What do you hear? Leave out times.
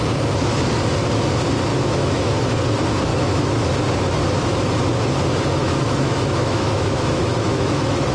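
Loud, steady test noise played into an acoustic lab's reverberation room for a sound transmission (STC) test. It is a rushing hiss, heaviest in the low end.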